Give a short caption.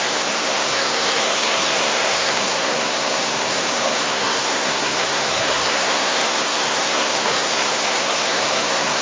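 Mountain stream cascading over boulders in small waterfalls: a steady, loud rush of water that swells slightly at times.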